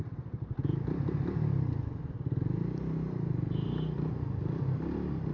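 Motorcycle engine running under way, its revs rising and falling. The engine is new and still in its break-in period. A short high beep sounds about three and a half seconds in.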